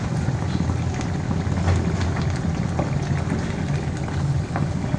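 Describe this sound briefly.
Potato rolls deep-frying in a pan of hot oil: a steady sizzle with many small scattered crackles and pops.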